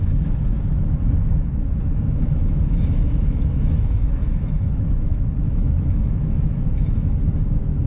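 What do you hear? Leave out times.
Steady low rumble of road and engine noise heard inside a vehicle driving along a highway.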